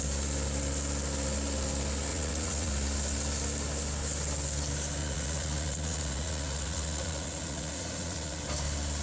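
Mahindra 575 DI tractor's four-cylinder diesel engine running hard and steady at high revs, pulling a heavily loaded sugarcane trolley.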